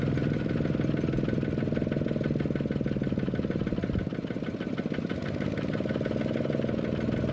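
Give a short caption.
Kubota RT155 power tiller's single-cylinder diesel engine running under load, pulling a loaded rice trailer in mud.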